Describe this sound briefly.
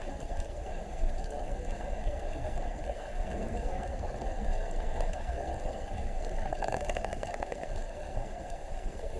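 Underwater ambience picked up by a submerged camera: a steady wash of water noise with a low rumble.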